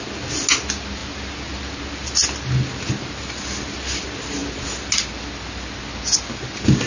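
Small scissors snipping the cotton thread ends of a crocheted piece: a few faint, sharp clicks spread over several seconds, otherwise near silence.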